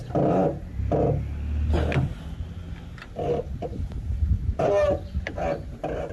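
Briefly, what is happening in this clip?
A man grunting and straining as he heaves up the heavy hood of a New Holland TS90 tractor, with knocks and clatter from the hood being handled.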